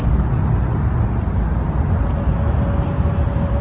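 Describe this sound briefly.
Shallow water sloshing and lapping, under a steady low rumble.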